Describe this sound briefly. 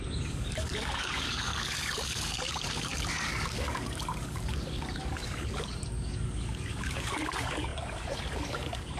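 Water sloshing and dripping as a wet cast net is handled and gathered up in shallow creek water, with a few louder spells of splashing.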